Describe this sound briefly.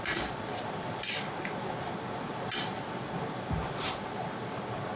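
Metal kitchen tongs clicking shut as grilled eggplant slices are picked up and laid in a mould.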